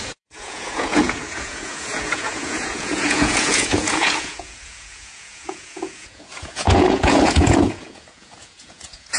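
Scratchy handling noise with scattered clicks, then a quick cluster of knocks and thumps about six and a half seconds in, the loudest sound here.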